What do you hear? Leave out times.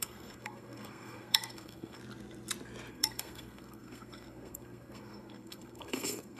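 Close-miked chewing and crunching of frosted corn flakes softened in milk, in scattered crisp crunches with pauses between mouthfuls. Now and then there is a short clink of a metal spoon against the bowl.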